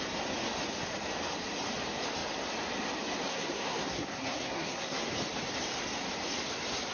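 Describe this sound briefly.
Empty flat freight wagons rolling past on the track with a loud, steady clatter of wheels over the rails, and a faint high wheel squeal running under it.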